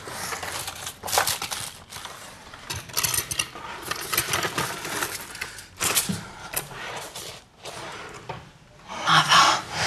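Someone rummaging through a wooden dresser: a drawer handled and papers and small objects shuffled, in an irregular run of scrapes, rustles and light knocks.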